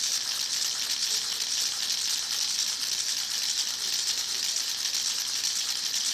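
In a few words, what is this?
applause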